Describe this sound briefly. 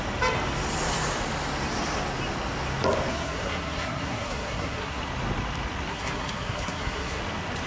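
City street traffic: a steady rumble of passing vehicles.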